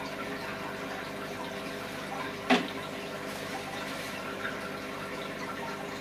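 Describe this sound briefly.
Aquarium running: a steady low electrical hum with faint water movement, as from a tank's filter pump.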